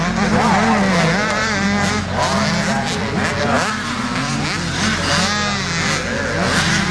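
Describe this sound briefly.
Several motocross dirt bike engines revving on the track, overlapping, their pitch rising and falling without a break as riders throttle on and off over the jumps.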